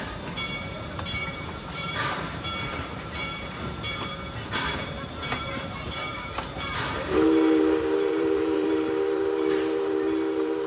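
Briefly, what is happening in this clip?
Steam locomotive running, its bell ringing with regular strikes under a hiss of steam.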